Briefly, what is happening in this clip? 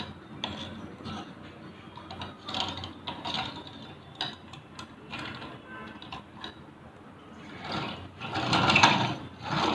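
Handling noise from a toy model tractor turned over in the hands.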